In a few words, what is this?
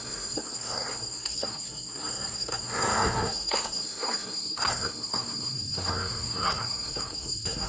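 footsteps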